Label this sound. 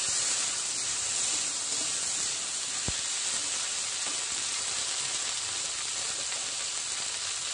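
frying food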